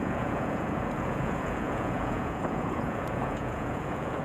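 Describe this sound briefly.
Steady rumble of a fishing boat's engine running at low speed, mixed with wind and water noise, with a faint steady hum under it.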